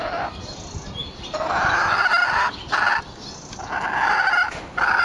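Domestic hen complaining in a string of about five drawn-out calls, the longest lasting about a second.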